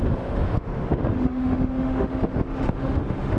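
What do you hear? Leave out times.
Race car's engine heard from inside the stripped, caged cockpit, running hard under load and climbing in pitch as it revs up several times, with frequent short sharp knocks and rattles.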